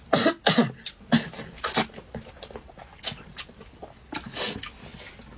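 A person slurping noodles from a bowl of spicy noodle soup, in a run of irregular, sharp sucking slurps, loudest in the first couple of seconds.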